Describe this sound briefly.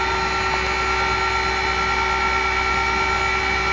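Huanyang water-cooled CNC spindle, driven by a VFD, spinning up to 5,000 rpm.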